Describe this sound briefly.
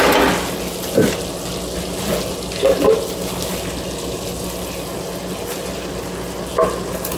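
Ground beef and diced vegetables sizzling softly in a stainless steel skillet, with a faint steady hum.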